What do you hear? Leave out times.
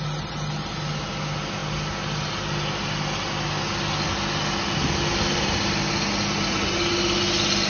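Large farm tractor's diesel engine running steadily under load while towing an armoured vehicle.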